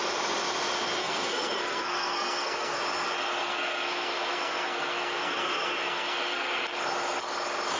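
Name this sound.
leaf blower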